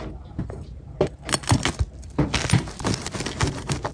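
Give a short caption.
Kitchen knife cutting through crisp, sugar-glazed brown sugar toast on a wooden cutting board: short crackling, crunching strokes, several in a row.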